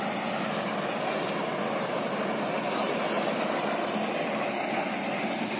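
Rice combine harvester running steadily at work, its engine and cutting and threshing machinery making a constant mechanical drone.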